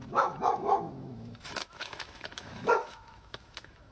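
A dog barking: a quick run of three barks in the first second, then one more about three seconds in, with scattered light clicks between them.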